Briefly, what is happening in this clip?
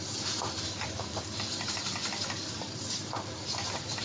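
Pork frying in a pan with a light sizzle, a wooden spatula scraping and knocking against the pan.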